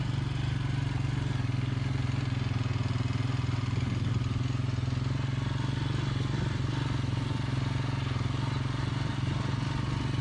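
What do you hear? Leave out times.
An engine running steadily at an even speed, loud and close.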